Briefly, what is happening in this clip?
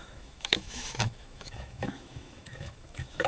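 Plastic parts of a Transformers Deluxe Class Ratchet action figure clicking and rubbing as its joints and panels are adjusted by hand: scattered small clicks.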